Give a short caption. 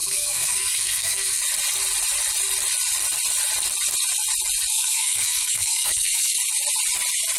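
Diced chicken breast frying in hot oil in a nonstick pan.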